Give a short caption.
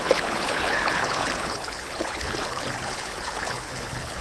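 River water flowing and rippling around rocks, a steady rush.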